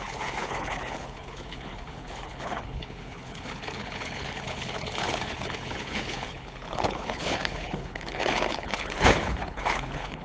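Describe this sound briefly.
Ford F450 dump truck out salting: a steady engine hum under an uneven, gritty rush of rock salt being spread, swelling and fading several times.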